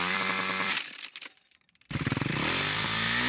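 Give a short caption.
Kawasaki motocross bike engine revved hard.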